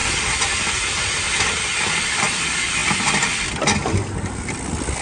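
Bicycle in motion on a paved path: a steady rush of tyre and wind noise with light ticking, and one sharp click a little before four seconds in.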